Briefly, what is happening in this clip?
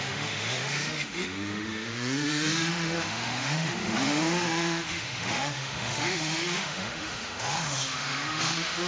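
Several motocross dirt bikes revving hard, their engine pitch repeatedly rising as they accelerate and dropping back as they shift or ease off, with more than one bike heard at once.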